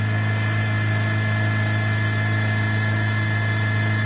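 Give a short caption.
Milling machine spindle running with an end mill cutting a metal air-bearing block.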